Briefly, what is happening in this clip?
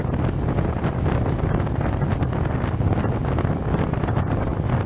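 Steady wind rush on a helmet-mounted camera's microphone while riding, over the low, even drone of a SYM Maxsym TL 508 maxi-scooter cruising on easy throttle, with its engine still in break-in.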